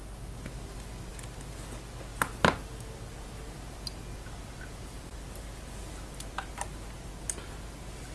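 Side cutters snipping wire leads to length: two sharp clicks close together about two and a half seconds in, then a few fainter ticks of wire and tools being handled.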